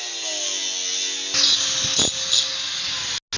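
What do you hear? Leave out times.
Angle grinder switched off and spinning down.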